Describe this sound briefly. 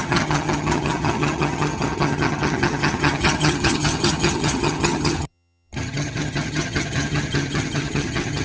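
Engine of a roadside sugarcane juice crushing machine running steadily with a rapid, even beat.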